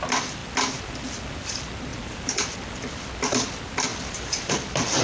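About half a dozen faint, separate taps and clicks from brush work at the easel and palette, against a quiet room.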